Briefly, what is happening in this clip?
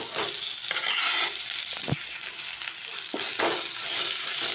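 Ginger-garlic paste and shallots sizzling in hot oil in a kadai, stirred with a steel spoon that scrapes against the pan.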